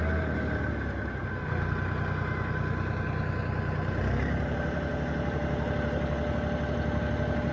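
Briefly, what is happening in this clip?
Eicher 480 tractor's diesel engine running steadily while its hydraulic lift tips the loaded trailer bed up to dump soil. The engine note shifts a few times along the way.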